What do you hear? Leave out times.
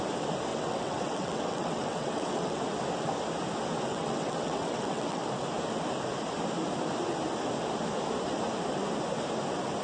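Small waterfall and creek rushing steadily.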